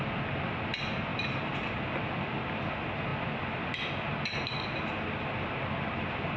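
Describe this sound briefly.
Metal utensil clinking against a small stainless-steel saucepan as salad is spooned out: several sharp taps, each with a brief metallic ring, over a steady background hiss.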